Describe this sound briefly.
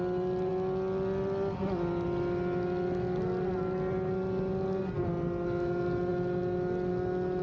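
Tuned Kawasaki Ninja 150 RR's single-cylinder two-stroke engine running flat out at high revs.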